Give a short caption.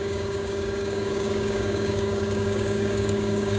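Above-ground pool sand filter pump running, a steady motor hum over the rush of water it is circulating.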